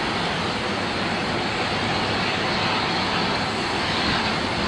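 Airliner jet engines running: a steady, even rush of noise with no clear tone and no sudden events.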